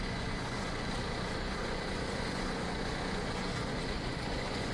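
Honda CRF300 Rally's single-cylinder four-stroke engine running at a steady, unchanging pace while riding a dirt fire trail, with an even rush of riding noise over it.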